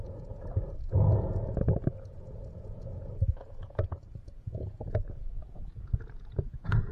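Muffled underwater sound picked up through an action camera's waterproof housing: a low rumbling burst about one and a half seconds in and scattered sharp clicks and knocks, then louder clicks and water splashing near the end as the camera comes up through the surface.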